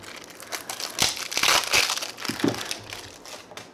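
Thin clear plastic film on a small plastic slime container crinkling and crackling as it is handled and peeled. The crackling is densest and loudest a little over a second in and dies away near the end.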